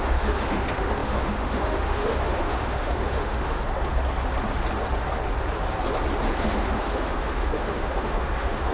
canal, Drava river, Zrkovci, Slovenia - small bridge
Maribor, Slovenia